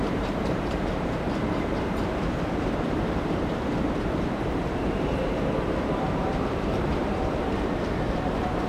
Hamburg, Deutschland - Hamburg station
Hamburg Hauptbahnhof. The gigantic main station of Hamburg. Arriving by the S3 line, sounds of the trains. An ICE train leaving to Karlsruhe and a completely desesperated guy missing his train.
Hamburg, Germany, April 2019